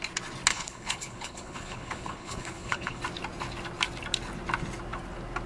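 Scattered light clicks and taps of small computer hardware being handled and fitted on an open test bench, at irregular intervals over a faint steady hum.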